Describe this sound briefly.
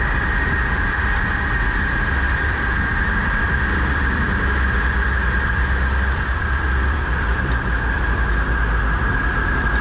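Cable car cabin running along its ropeway, heard from inside the cabin.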